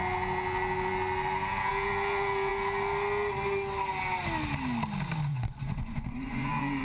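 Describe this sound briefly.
Yamaha FZ6's 600 cc inline-four engine running hard at high revs, heard from the fuel tank with wind rushing past.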